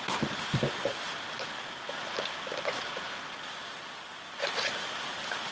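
Books being handled: a sharp knock about a third of a second in, then scattered light taps, clicks and rustles as a paperback is picked out and turned over in the hands.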